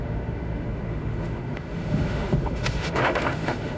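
Low steady background hum inside a car cabin, then rustling and handling noise on the microphone in the second half, loudest about three seconds in, as the phone is swung from the gear shifter to the seat.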